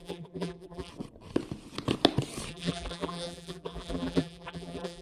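Paper wrapping being handled and nosed through, crinkling and rustling in short, irregular crackles.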